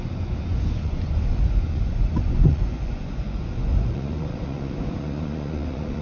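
Low, steady rumble of a car heard from inside the cabin, with one brief thump a little before the middle.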